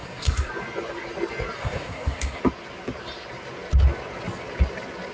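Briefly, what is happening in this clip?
Computer keyboard being typed on: scattered keystrokes and clicks.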